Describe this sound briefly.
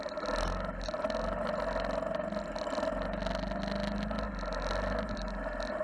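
Small four-stroke single-cylinder engine of a Honda ATC70 three-wheeler running steadily while riding.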